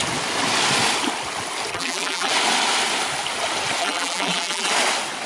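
Small waves washing onto a rocky shore, the rush swelling and fading about every two seconds, with light wind on the microphone.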